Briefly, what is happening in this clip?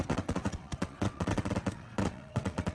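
Fireworks display.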